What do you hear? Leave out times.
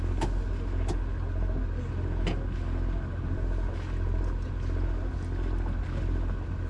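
Party boat's engine running steadily: a low rumble with a faint constant whine above it. A few light clicks are scattered through it.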